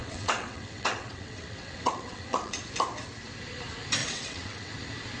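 Metal utensils knocking and clanking in about seven sharp, unevenly spaced strikes, a few of them ringing briefly.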